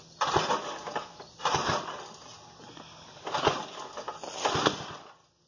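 Recoil starter rope pulled four times on a rebuilt 5 hp Briggs & Stratton flathead engine with a shaved head and a 30-over bore, cranking it against high compression without it catching.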